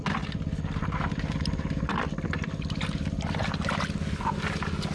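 Small engine-driven water pump running steadily, draining the pond. Two sharp impacts cut through it, one just after the start and one about two seconds in.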